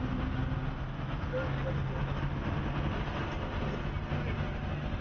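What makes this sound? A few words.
bus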